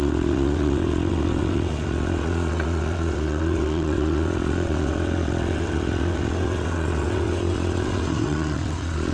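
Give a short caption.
Honda CRF150F dirt bike's four-stroke single-cylinder engine running under way at low to moderate revs. The engine note dips and rises with the throttle several times.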